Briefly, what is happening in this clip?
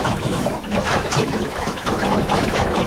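Steady wind and water noise around a small boat in choppy sea.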